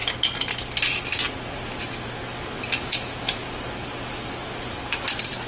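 Light metallic clicks and clinks in several short clusters as small brass pipe fittings and tools are handled.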